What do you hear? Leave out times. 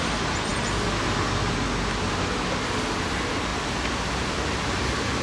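Steady road traffic noise.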